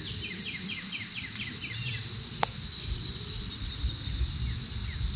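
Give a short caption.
Nature ambience: a steady high-pitched insect drone, with repeated rapid trills and short high chirps from birds or insects over a low rumble.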